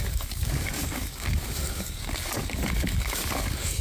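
Rustling and crackling of grass stems and soil as weeds are pulled by hand from a fabric grow bag, over a steady low rumble.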